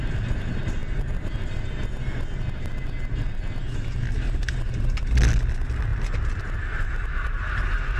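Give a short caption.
Road and engine noise of a moving car as heard by its dashcam.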